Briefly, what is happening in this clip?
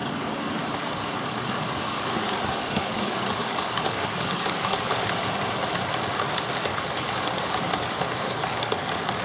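OO gauge model trains running on the layout's track: a steady rattle and clicking of small metal wheels over rail joints, with a faint steady motor whine.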